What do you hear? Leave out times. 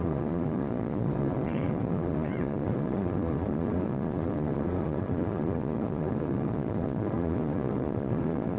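Steady cabin noise of a jet airliner in cruise, the even rush of engines and airflow heard from a window seat, with a faint low steady hum under it.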